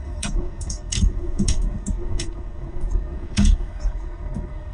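Irregular clicks of a computer keyboard and mouse as shortcut keys are pressed, about a dozen sharp taps with one louder click about three and a half seconds in.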